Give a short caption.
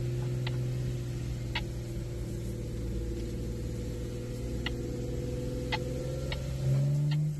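Vehicle engine heard from inside the cab while driving slowly along a rough dirt trail. Its note holds steady.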